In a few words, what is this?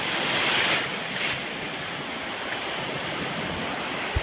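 surf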